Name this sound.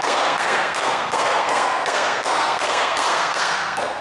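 table tennis ball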